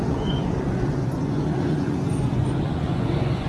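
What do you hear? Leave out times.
A pack of short-track pro race trucks running past together, their engines blending into one steady drone.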